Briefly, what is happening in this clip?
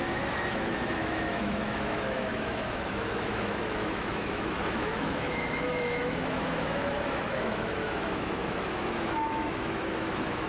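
Diesel engine of a Cat wheel loader running as it drives and manoeuvres, its pitch rising and falling with engine speed, over a steady machine rumble.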